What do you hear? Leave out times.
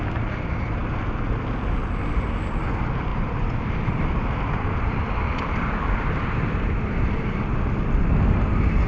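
Wind rushing over the microphone of a moving bicycle, with steady rumble from tyres on the pavement and traffic noise.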